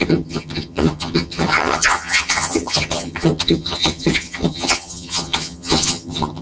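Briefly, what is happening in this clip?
Close-miked eating of spicy stir-fried fire noodles and a fish-cake bar: wet chewing and smacking clicks throughout.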